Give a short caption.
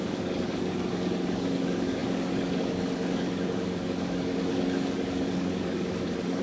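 Cessna 150L's four-cylinder Continental O-200 engine and propeller droning steadily, heard from inside the small cockpit during the climb-out just after takeoff.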